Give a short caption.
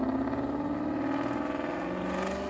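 Ford Mustang engine held at high revs while the car slides sideways, the pitch climbing and wavering.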